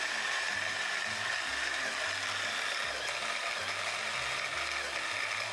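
Electric food chopper running steadily on fresh parsley and mint leaves: a loud whirring hiss with a steady high whine through it.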